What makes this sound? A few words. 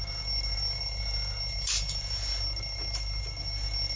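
alarm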